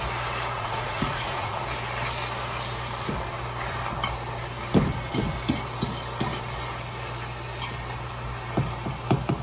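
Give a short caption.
Spinach with garlic sizzling as it sautés in a skillet, with a steady frying hiss. Irregular clicks and scrapes come from the utensils stirring it and pressing it down against the pan.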